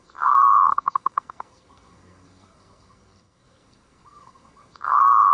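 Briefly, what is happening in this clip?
Zebra dove (perkutut, merbuk) cooing used as a lure call to draw in wild doves: about ten short bursts of rapid, evenly spaced cooing notes with pauses between them, two of them louder and opening with a falling note.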